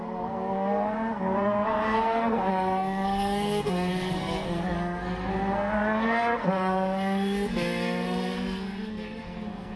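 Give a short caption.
Modena KZ 125 two-stroke shifter kart engine under hard acceleration, its pitch climbing and dropping back in repeated steps as it goes up through the gears.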